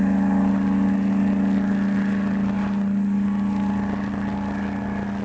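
The steamship Princess Marguerite's whistle blowing one long, steady blast: a deep chord of two low notes that eases off slightly toward the end.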